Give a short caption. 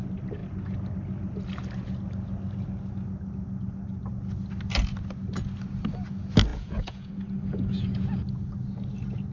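A boat motor's steady low hum, with several sharp knocks and thumps on the boat as a fish is netted and handled.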